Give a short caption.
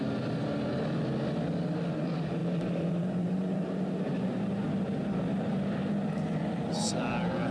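A pack of 2-litre banger racing cars running together, engines droning steadily and revving as they lap and collide.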